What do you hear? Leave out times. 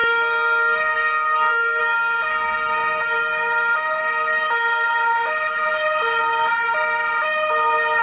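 Emergency vehicle siren sounding steadily.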